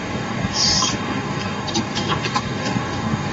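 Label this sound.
computer mouse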